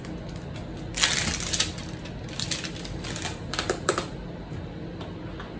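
Plastic lid being pried and peeled off a whipped topping tub: a crackling crinkle about a second in, then a run of sharp plastic clicks and snaps.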